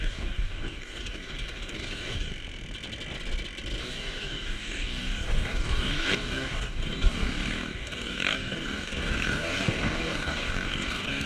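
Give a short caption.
Dirt bike engine revving up and down again and again as it is ridden, with scattered knocks and clatter.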